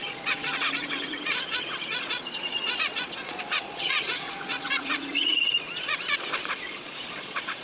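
Zebra finches chirping and singing: a string of short, high chips, with a brief buzzy note about five and a half seconds in.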